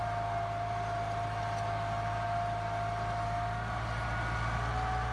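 Steyr 8073 tractor's diesel engine running steadily under load while pulling a plough through the soil, with a steady whine over the engine that rises slightly about three and a half seconds in.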